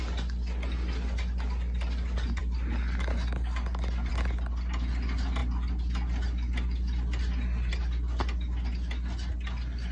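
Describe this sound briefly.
Howard Miller Jennison triple-chime wall clock's mechanical, key-wound pendulum movement ticking steadily and evenly, with no chime. A steady low hum runs underneath.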